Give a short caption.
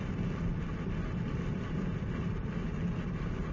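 Car cruising at highway speed, heard from inside the cabin: a steady, unbroken low rumble of tyres on pavement and engine.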